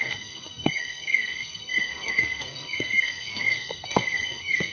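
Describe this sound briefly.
Night-time forest insect chorus: several steady high trilling tones.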